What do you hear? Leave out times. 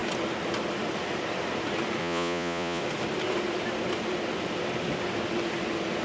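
Steady background hiss and hum, with a few faint scattered clicks and taps from gloved hands pressing and smoothing wet fiberglass cloth onto plywood.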